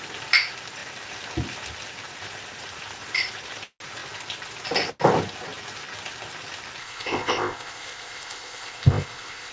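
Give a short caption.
Ackee and saltfish finishing in a frying pan: a steady sizzle, with scattered clinks and scrapes as a utensil turns the food in the pan.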